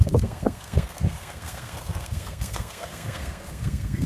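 Footsteps crunching on a gravel path, heard as irregular thumps in the first second or so, under a low rumble of wind on the microphone.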